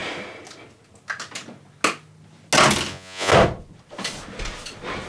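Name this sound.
desk objects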